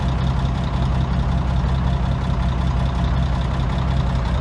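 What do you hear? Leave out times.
Heavy diesel engine of construction machinery running steadily.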